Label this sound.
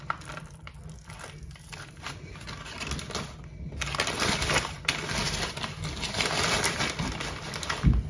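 paper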